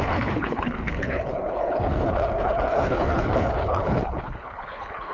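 Water rushing and bubbling around an underwater GoPro, loud and muffled, dropping to a softer hiss about four seconds in.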